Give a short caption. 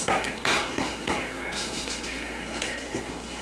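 Irregular sharp knocks and rustles of things handled on a wooden table: paper, a plastic bag and a marker.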